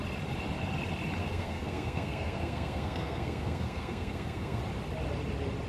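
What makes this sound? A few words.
traffic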